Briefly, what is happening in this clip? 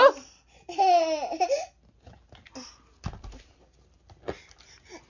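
A one-year-old toddler laughing in high-pitched giggly bursts, three bouts with short pauses between.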